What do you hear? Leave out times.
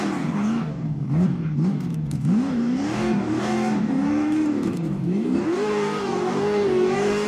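Chevrolet V8 of a Firenza Can Am rally car with a side-exit exhaust, very loud, revving hard and rising and falling in pitch as it accelerates, lifts and changes gear along a rally stage.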